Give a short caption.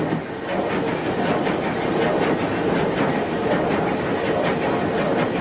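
Footplate sound of the North British Railway 0-6-0 steam locomotive No. 673 'Maude' under way: a steady loud running noise with a quick rhythmic beat, heard in the open cab.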